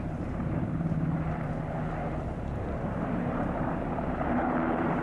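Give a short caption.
Sikorsky UH-60M Black Hawk helicopter lifting off and departing: the steady whine of its twin turboshaft engines under the beat of its four-blade main rotor.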